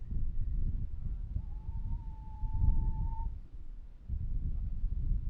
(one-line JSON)
{"title": "Corniglia, outskirts - waiting to go outside", "date": "2014-09-06 07:36:00", "description": "early, sunny, windy morning in the outskirts of Corniglia. not to much energy is being applied at this time of a weekday. a flock of hens waiting to be released from a shed.", "latitude": "44.12", "longitude": "9.71", "altitude": "84", "timezone": "Europe/Rome"}